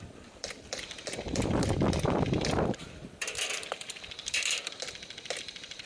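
Movement noise from a player moving between cover: scattered sharp clicks and knocks, low rumbling from wind or handling on the microphone a second or two in, and two brief rustles later.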